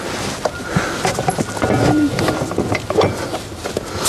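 Scattered metal clicks and knocks of a PTO driveline yoke being worked against a tractor's PTO stub shaft, as the splines are lined up by hand and will not go on; the sharpest knock comes about one and a half seconds in.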